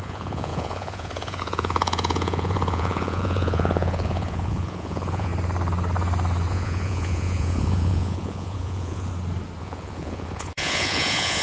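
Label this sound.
turboprop aircraft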